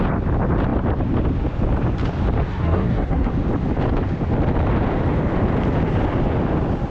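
Steady wind buffeting on the microphone of a go-kart at racing speed, mixed with the kart's running noise.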